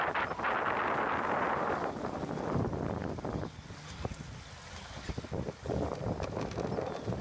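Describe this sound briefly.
Wind buffeting the microphone aboard a small boat at sea, over a steady low rumble of water and boat noise, gusting louder a few times.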